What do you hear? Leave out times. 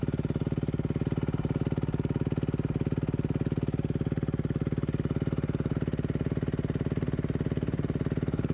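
Suzuki RM-Z250 dirt bike's single-cylinder four-stroke engine idling steadily, with no revving.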